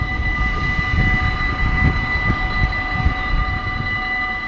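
Level-crossing warning bell ringing steadily while the barriers come down, signalling an approaching train. A gusty low rumble of wind on the microphone lies underneath.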